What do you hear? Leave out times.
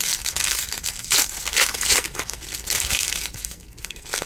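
Foil wrappers of 2019 Panini Legacy Football card packs crinkling and tearing as packs are opened and the cards handled.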